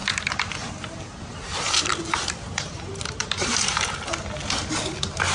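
Crumbly peanut biscuit dough being mixed and squeezed by hand in a bowl: irregular soft crunching with scattered sharp clicks as the crushed peanuts and dough crumbs are worked together.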